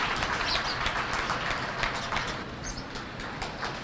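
Audience applause, many hands clapping over general hall crowd noise, easing off slightly toward the end.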